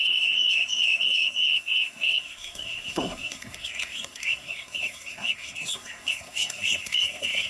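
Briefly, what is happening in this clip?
A brood of Rouen ducklings peeping: a fast, unbroken chorus of high-pitched peeps.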